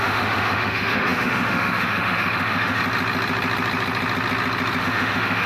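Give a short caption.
Rebuilt Ford/International 7.3 IDI V8 diesel on an engine stand being started by jumping the starter solenoid.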